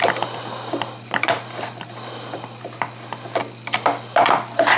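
Screwdriver working the screws on the back of a plastic handheld multimeter case: irregular small clicks and scrapes of metal tip against screw and plastic, with a louder run of knocks about four and a half seconds in as the case is handled.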